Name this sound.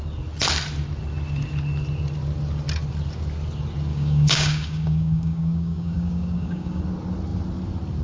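BB pistol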